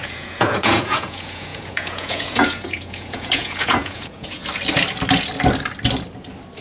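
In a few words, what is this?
water tap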